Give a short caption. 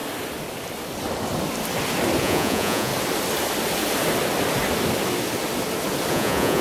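Ocean surf: waves breaking and washing in, swelling louder several times.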